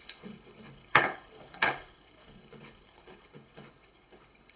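A few sharp clicks and taps of small hard objects being handled, the loudest about a second in and again near two seconds, with faint ticks in between.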